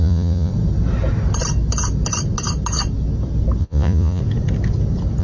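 Hardness-test file scraped across the steel of a motorcycle brake disc in five quick scratchy, clinking strokes, about three a second, with a few fainter scrapes after. The strokes test how hard the disc's steel is.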